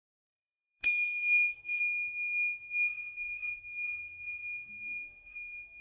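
A small bell struck once, its single high, clear tone ringing and slowly fading, then cut off abruptly near the end. A faint low drone begins just before the cut.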